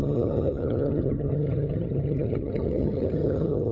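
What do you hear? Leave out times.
Steady, muffled rush of water recorded by a camera underwater during a scuba dive on a wreck.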